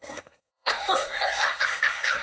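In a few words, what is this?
laughter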